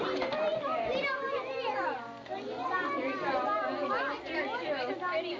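Many young children talking at once, their high voices overlapping in continuous chatter with no single clear speaker.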